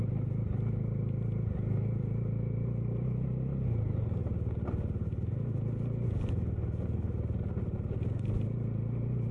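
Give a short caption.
Bajaj Dominar 250's single-cylinder engine running at low road speed on a rough gravel track, its pitch rising and falling a little with the throttle. Scattered clicks and rattles come through as the bike rides over the stones.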